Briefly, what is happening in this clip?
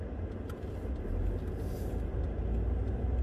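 Car on the move.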